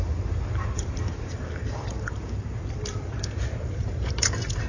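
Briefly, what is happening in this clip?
A person eating boiled snails: chewing, with many small sharp clicks and crunches at an uneven pace, over a steady low rumble.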